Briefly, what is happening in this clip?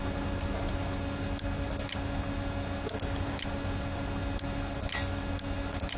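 Scattered clicks of a computer mouse and keyboard, often in quick pairs, over a steady low hum.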